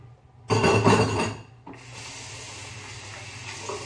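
A loud scraping, clattering noise for about a second, then a kitchen tap running steadily into the sink.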